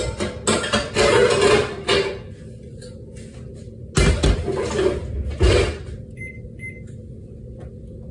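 Pots and pans clatter as a frying pan is pulled out. The pan then knocks down twice on a glass cooktop, about a second and a half apart. Near the end come three short faint beeps from the cooktop's touch controls.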